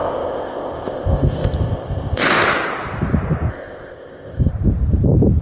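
Two pistol shots from a 9mm Glock 34, fired slowly about three seconds apart, each sharp crack trailing off in an echo lasting a second or more; the second shot comes near the end.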